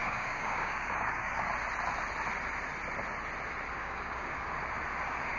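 Steady outdoor background noise: an even rush with no distinct events and a low steady hum underneath.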